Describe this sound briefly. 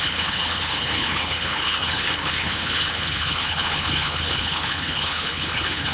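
Large log band saw running steadily: a low machine hum under a constant high whine.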